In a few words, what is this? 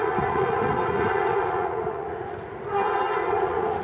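train horn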